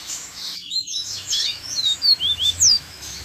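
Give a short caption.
A chorus of double-collared seedeaters (coleiros) singing together, a dense overlap of quick high chirps and trills, over the steady rush of a waterfall.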